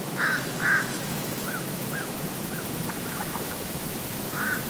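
Greater flamingos calling with short, arched honks: two louder calls in the first second, a few fainter ones through the middle, and two more near the end, over a steady background hiss.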